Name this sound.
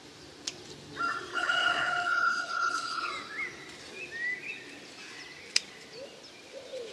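rooster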